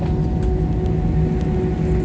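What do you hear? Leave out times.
Airbus A320 cabin noise while taxiing after landing: a steady low rumble with a constant hum from the idling jet engines.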